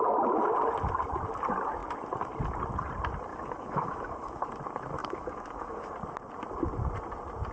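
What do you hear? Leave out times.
Underwater recording from a moving camera.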